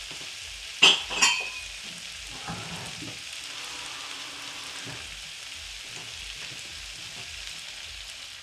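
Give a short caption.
Tomatoes and spices frying in a pan with a steady sizzle, the base of a shakshuka.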